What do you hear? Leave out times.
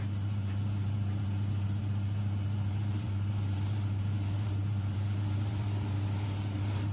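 Shoe finishing machine running steadily with a low hum as a shoe is worked against its spinning wheels.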